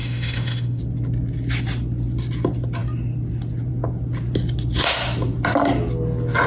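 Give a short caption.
Kitchen knife slicing and paring crisp, sour green apples in the hand: irregular crunching cuts and scrapes through the fruit, with a few sharp clicks as pieces or the blade touch the plastic cutting board.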